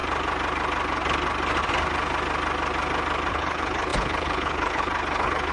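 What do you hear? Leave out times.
Tractor engine idling steadily with a fast, even knocking pulse and two brief clicks.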